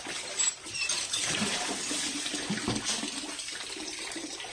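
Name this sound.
running water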